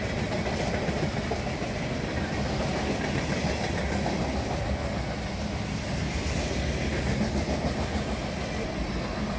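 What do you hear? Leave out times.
Freight train cars rolling past at close range: a steady rumble of wheels on rail with a clickety-clack of wheels over the rail joints.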